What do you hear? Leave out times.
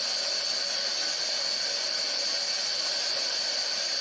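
Steady high-pitched hiss of pressurised CO2 escaping at a rocket engine's cold-flow test stand, unbroken and unchanging, with the tank held at about 32 bar.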